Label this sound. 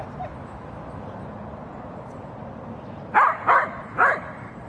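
dog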